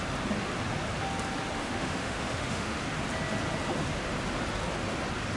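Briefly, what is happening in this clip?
Heavy rain falling steadily, a dense even hiss.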